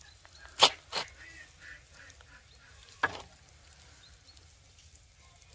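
A spade working garden soil while a small conifer is planted: three short sharp strikes, the loudest about half a second in, another just after it and a third past the middle. Faint short bird calls in the background.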